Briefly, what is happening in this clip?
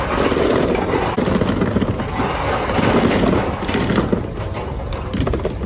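Freshly hulled, wet walnuts rolling down a steel chute and clattering into a plastic crate.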